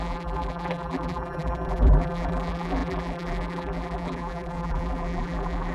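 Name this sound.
car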